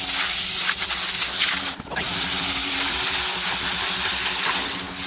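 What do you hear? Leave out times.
Pressure washer spraying water onto a pickup truck's steel body panels: a steady hiss of spray over the even hum of the washer's motor, with a few very brief dropouts.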